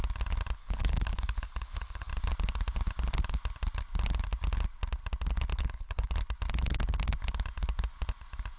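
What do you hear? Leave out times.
Mountain bike rattling and clattering over rough forest singletrack on a fast downhill, with dense crackling knocks from the bike and heavy wind rumble on the bike-mounted camera's microphone. The noise is loud and nearly constant.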